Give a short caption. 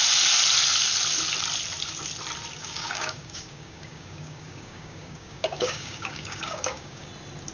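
Tamarind water with ground pepper poured into hot tempering oil in an aluminium kadai.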